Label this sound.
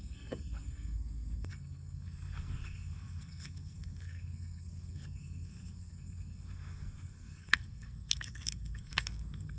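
splash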